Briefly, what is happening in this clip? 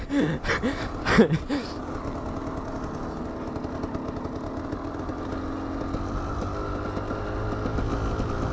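Dirt bike engine running under the rider, heard from the saddle.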